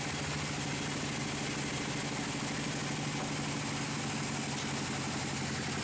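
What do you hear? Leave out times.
Sawmill band saw running steadily while sawing a teak log: a constant low machine hum under a loud hiss.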